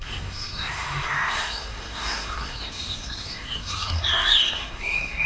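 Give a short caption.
Many birds chirping and calling.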